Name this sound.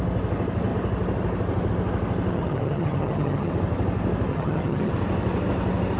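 scooter engine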